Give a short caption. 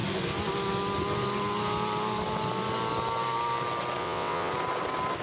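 Motorcycle engines accelerating; one engine's pitch climbs steadily, drops back at each gear change and climbs again, several times over. Underneath runs a steady rush of wind and road noise.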